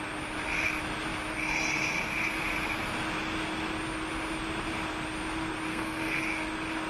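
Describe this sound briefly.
Jet ski engine running under way over rushing wind and water.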